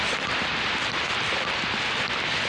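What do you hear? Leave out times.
Steady hiss of falling wet snow, with irregular sharp ticks of flakes and drops striking a nearby surface.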